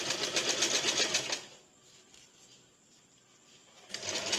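Compact electric sewing machine stitching through fabric in rapid, even strokes. It stops about one and a half seconds in and starts stitching again a little before the end.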